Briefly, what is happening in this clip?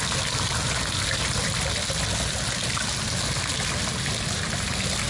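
Water jets from a revolving peacock-tail fountain nozzle spraying up and splashing down into the pool, a steady hiss of falling spray.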